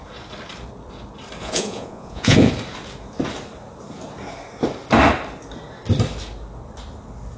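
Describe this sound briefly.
Scissors and cut-out paper pieces being handled on a wooden worktable.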